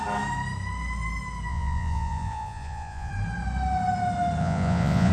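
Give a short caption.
Fire truck siren wailing.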